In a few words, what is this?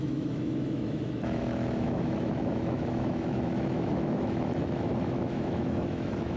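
motorcycle engine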